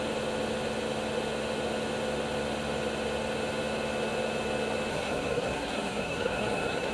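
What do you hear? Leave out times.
Steady flight-deck noise of an Airbus A319 in flight: airflow with a constant hum.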